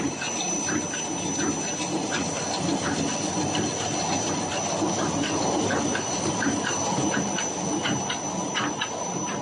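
BOPP/PE shape bag making machine running: a steady mechanical rumble with rapid, irregular clicking and ticking from its moving parts, over a thin steady high-pitched whine.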